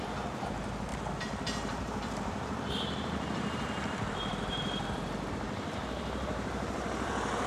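Street traffic: a steady din of vehicle engines and tyres on a busy road, with a low rumble and a few brief clicks.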